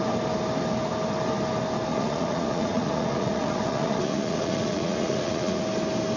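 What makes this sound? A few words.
hammer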